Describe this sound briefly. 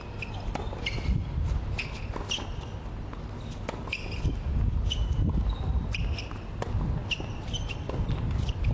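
Tennis racquet strikes and ball bounces during a rally on a hard court, with many short high chirps scattered throughout and a steady low rumble underneath.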